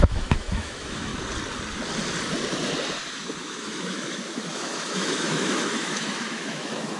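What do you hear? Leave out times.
Small waves washing up a pebble beach.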